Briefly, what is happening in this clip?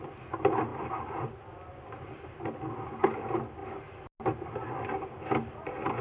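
Drain inspection camera and its push rod being pulled back through the pipe: irregular knocks, rattles and scrapes.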